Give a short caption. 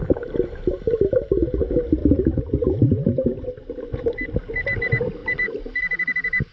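Underwater sound from a camera below the sea surface: churning water and bubbling as a snorkeler swims and sweeps a metal detector over sand.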